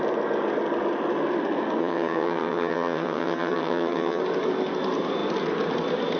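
G-scale model Santa Fe freight train, number 868, running steadily along its track: the continuous rolling noise of the locomotive and freight cars.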